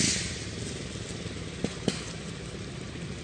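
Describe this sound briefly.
Young macaques scuffling in grass and dry leaves.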